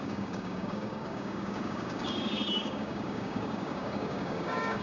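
Steady street traffic noise with vehicle engines running. A short high tone sounds a little past two seconds in and another near the end.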